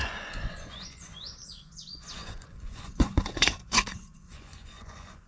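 A glass milk bottle being worked loose from packed dump dirt and debris by hand: scraping, with a few sharp knocks and clicks about three to three and a half seconds in. A small bird chirps a quick run of short high notes about one and a half seconds in.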